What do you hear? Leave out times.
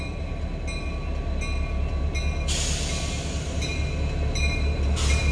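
Diesel-electric freight locomotives running as they approach and pass, their low engine rumble growing steadily louder.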